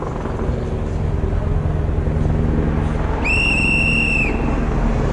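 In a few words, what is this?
rally car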